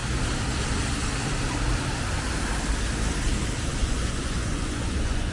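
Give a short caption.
Steady city street ambience with road traffic running.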